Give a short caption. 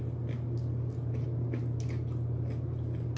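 Close-up eating of crispy broasted chicken: irregular crunching bites and chewing, over a steady low hum.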